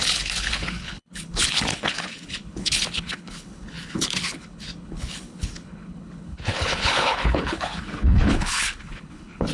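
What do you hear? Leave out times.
Snap-off utility knife blade slicing through a printed paper pattern on a cutting mat: a long run of short, irregular scraping cuts, with paper rustling.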